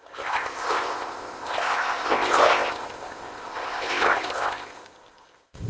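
Water washing in three slow surges, each building and fading over a second or so, then dying away just before the picture cuts.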